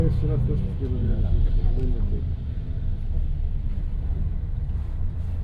Poznan, bus depot departure terminal - seat taken
(binaural)waiting for the bus to depart. passengers getting in, taking their seats, taking of their coats, putting away their bags, talking in muffled voices, making phone calls. bus leaves the depot.